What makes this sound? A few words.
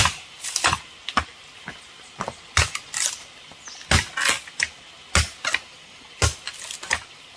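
bamboo knocking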